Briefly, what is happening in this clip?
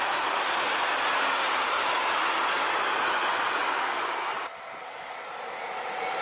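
Freight train of pocket wagons loaded with lorry trailers rolling past at speed, a steady noise of wheels on rail.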